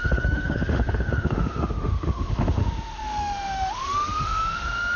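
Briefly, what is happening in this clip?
Emergency vehicle siren in a slow wail.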